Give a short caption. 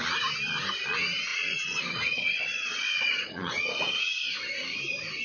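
A pen of young piglets squealing together at feeding time: many overlapping high-pitched squeals rising and falling without a break.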